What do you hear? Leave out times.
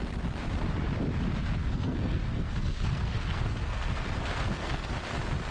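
Strong wind buffeting the microphone.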